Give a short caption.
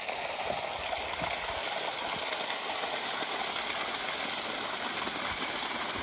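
Irrigation water gushing from a well pump's outlet pipe into a concrete tank and earth channel.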